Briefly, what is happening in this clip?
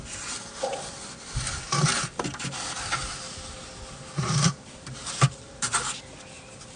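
A metal straightedge scraping along freshly applied wet cement render in several separate rough strokes, with a few sharp knocks between them.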